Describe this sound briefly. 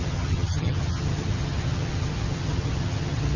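Steady hiss and low electrical hum from the recording chain, with no other sound standing out.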